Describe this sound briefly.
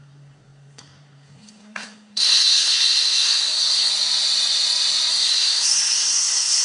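Angle grinder's abrasive disc cutting through a steel jigsaw blade clamped in a vice.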